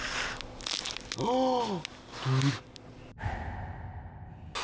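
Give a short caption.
Boots stepping on a thin sheet of frozen puddle ice, which cracks and crunches underfoot in a run of sharp snaps.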